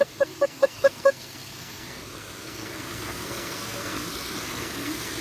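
Chicken cackling: a quick run of short, even clucks, about five a second, that breaks off about a second in. A steady rushing of a small waterfall then grows louder.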